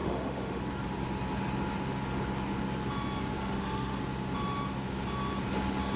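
Wheel loader's diesel engine running steadily at a stockpile. From about halfway in, its reversing alarm sounds a steady string of short beeps, about three every two seconds, as it backs up.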